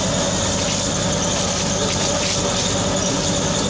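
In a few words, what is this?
machine hum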